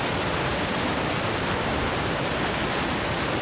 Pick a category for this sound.
Sound effects > Natural elements and explosions